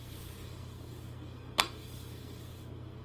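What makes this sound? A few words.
spatula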